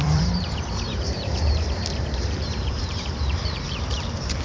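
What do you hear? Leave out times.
Small birds chirping in many short, quick notes, over a steady low rumble.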